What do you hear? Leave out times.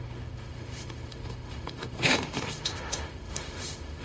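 Scattered clicks and rattles of small hard objects being handled, over a steady low hum.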